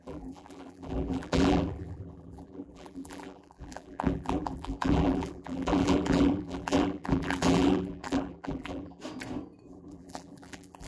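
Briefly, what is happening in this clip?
Homemade slime being squeezed, stretched and kneaded by hand.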